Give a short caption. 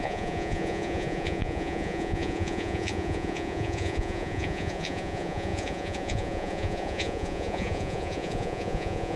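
Underwater ambience heard through a waterproof camera housing: a steady low drone with a scattered crackle of small sharp clicks, typical of snapping shrimp on a rocky reef.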